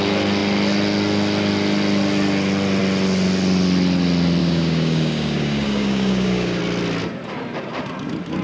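Modified tractor-pulling vehicle with a Citroën Traction Avant body, its engine running flat out under full load as it pulls the weight sled. The engine note sinks slowly as the sled bogs it down, then breaks off sharply about six and a half seconds in.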